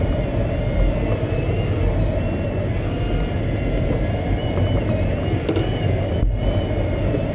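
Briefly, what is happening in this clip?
Steady rush of air inside the cockpit of an SZD-51-1 Junior glider in flight, with a thin high tone that wavers slowly in pitch and a few faint clicks and knocks.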